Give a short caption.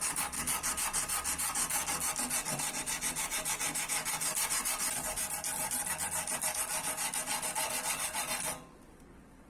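Hand file scraping over the curved 5160 steel blade of a karambit in quick repeated strokes.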